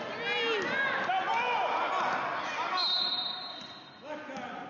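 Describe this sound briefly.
Basketball game in a gymnasium: sneakers squeak on the hardwood floor in quick arching chirps as players run and cut, with the ball bouncing and spectators' voices echoing around the hall.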